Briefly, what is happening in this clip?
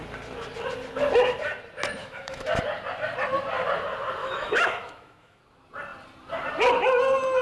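Stray puppies yipping and whining in a run of short, high calls.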